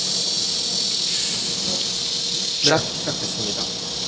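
A steady, high-pitched chorus of insects outdoors, with a person's voice heard briefly about three seconds in.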